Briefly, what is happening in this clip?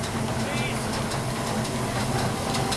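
Electrically driven grain mill's machinery running, with a steady low hum and a fast, rhythmic clatter: the 'beat' of the working mill.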